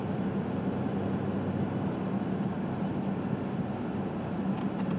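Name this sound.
vehicle interior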